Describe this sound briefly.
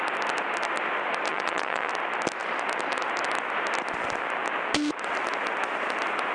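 Steady hiss of cockpit noise through the airplane's intercom, band-limited and broken by scattered crackles.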